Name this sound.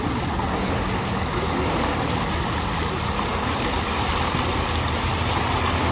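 boat motor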